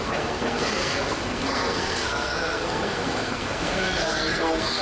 Salisbury, UK - 039 Gulls, ducks, crows, pigeons, market traders